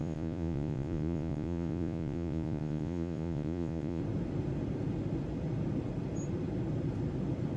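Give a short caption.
Steady low cabin roar of a Boeing 777-300ER in flight, the rush of airflow and engines.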